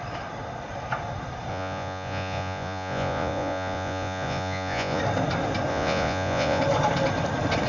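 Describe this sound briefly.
LMS Stanier Black Five steam locomotive 45379 running towards and past, its wheels clicking on the rail joints over a low rumble that grows louder as it draws level.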